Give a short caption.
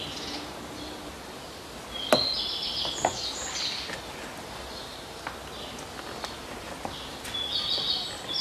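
Sharp plastic clicks and rattles from car-door wiring connectors and harness clips being handled and unplugged.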